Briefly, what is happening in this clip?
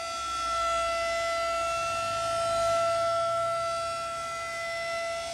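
Federal Signal 2001 DC rotating outdoor warning siren sounding a steady tone, swelling and fading as the horn turns.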